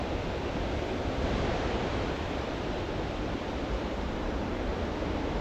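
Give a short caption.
Waterfall pouring in a steady, unbroken rush of falling water, its flow up with rainwater.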